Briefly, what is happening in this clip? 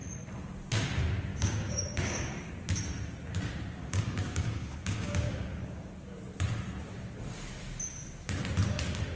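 Volleyballs being struck and bouncing on a hardwood gym floor: a string of sharp thuds, each echoing in the large hall.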